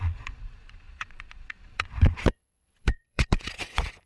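Irregular sharp clicks and knocks striking the camera's microphone, with low wind rumble under the first half. The sound cuts out completely for moments a little past the middle and again near the end.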